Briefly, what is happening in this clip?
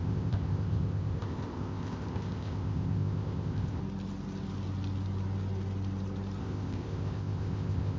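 Lawn mower engine running steadily.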